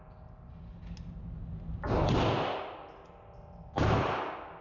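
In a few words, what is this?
gunshot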